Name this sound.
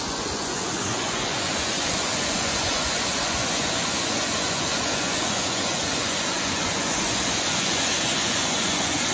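waterfall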